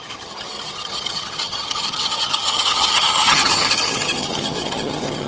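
Battery-powered Thomas & Friends Rusty toy engine whirring along plastic toy track with a fine rapid clicking. It grows louder as it comes near and is loudest as it passes close by about three seconds in.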